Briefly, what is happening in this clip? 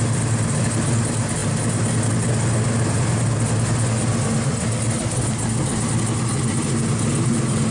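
1969 Chevrolet Chevelle SS's V8 driving past under power, its pitch rising and falling; after a cut, the same V8 idles steadily.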